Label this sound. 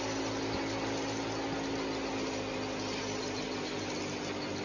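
small motor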